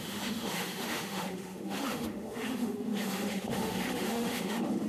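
Wire whisk stirring thick flour-and-milk cake batter in a plastic bowl, making repeated rubbing and scraping strokes. A single sharp knock sounds about three and a half seconds in.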